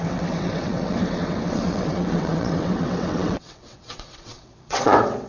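Crane truck's engine running steadily with a constant low hum, cutting off abruptly about three and a half seconds in. Then a few light clicks and one loud metallic clank that rings briefly.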